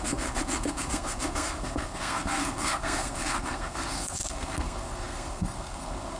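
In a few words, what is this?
crayon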